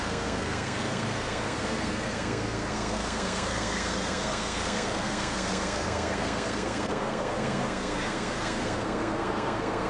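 Rescue helicopter hovering overhead during a night hoist: a loud, steady drone of rotor and turbine noise.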